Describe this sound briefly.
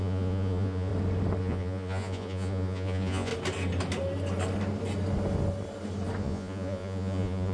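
A machine's engine running steadily.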